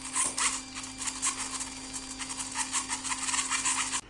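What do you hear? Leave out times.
Small electric motor and gearing of a radio-controlled car running, with a steady hum and a rasping whirr broken by irregular clicks.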